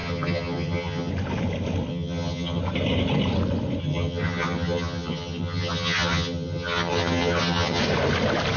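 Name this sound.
water splashing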